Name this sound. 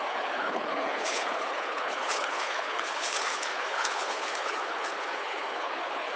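ambient noise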